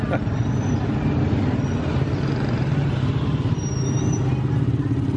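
Close street traffic of small motorcycles and motorcycle-sidecar tricycles, their engines running with a steady low drone that shifts slightly in pitch as the vehicles pass.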